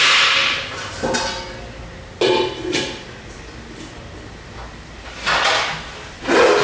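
Metal bowls and plates clattering: a loud jangle of metal dishes being shuffled in a pile for about a second, then several separate knocks, each ringing briefly, as a metal bowl is handled and set on a wooden plinth.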